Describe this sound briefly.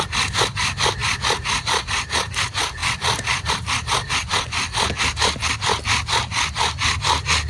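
Bow drill fire-making: a carved wooden spindle grinds in a wooden fireboard as the bow is sawn back and forth in a steady, fast rhythm, with a few sharp clicks along the way.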